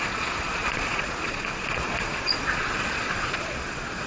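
Bicycle being ridden over a rough dirt lane: a steady hiss of riding noise with light clicks and knocks scattered through it.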